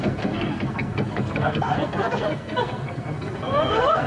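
A steady, low engine hum with a quick ticking, and indistinct voices in the background from about halfway through.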